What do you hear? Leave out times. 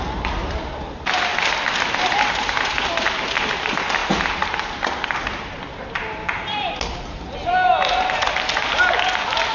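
Badminton doubles rally: sharp racket hits on the shuttlecock and shoe squeaks on the court floor.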